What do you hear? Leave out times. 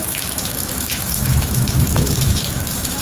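Steady rain falling, a continuous hiss with frequent sharp ticks of nearby drops.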